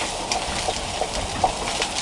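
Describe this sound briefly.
Meat sizzling on a grill grate over a wood fire, a steady sizzle with many small pops and crackles.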